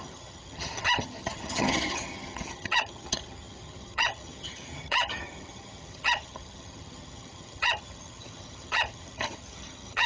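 Platinum sugar glider barking: short, sharp yaps repeated about once a second, nine in all.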